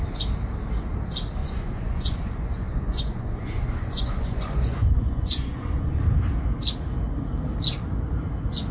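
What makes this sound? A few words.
sparrow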